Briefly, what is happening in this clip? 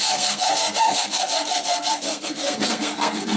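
Hacksaw cutting through a 3/4-inch PVC pipe in quick, even back-and-forth strokes.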